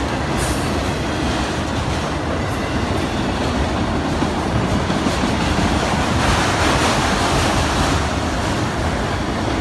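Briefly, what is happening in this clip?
Empty autorack freight cars rolling past close by.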